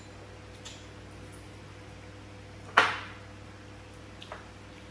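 Tableware clicking lightly during a meal, with one sharp knock of a dish or utensil on the table about three seconds in, louder than the rest, over a steady low hum.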